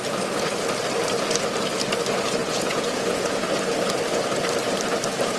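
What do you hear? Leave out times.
Steady rain falling on a window and its outside ledge: an even hiss with a dense patter of small drop ticks, no thunder.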